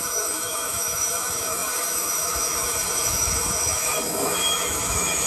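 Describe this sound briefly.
Waratah double-deck electric train's wheels screeching loudly on the tightly curved platform track, several steady high squeal tones over the running rumble.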